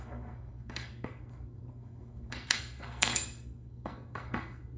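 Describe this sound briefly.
Magnetic building sticks snapping onto steel connector balls, with light taps on a wooden tabletop: a string of short, irregular clicks.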